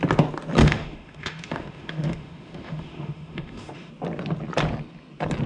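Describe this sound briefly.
Irregular knocks and clatters of whole spider crabs' hard shells and legs against the sides of an aluminium stock pot as they are pushed down into hot water to boil.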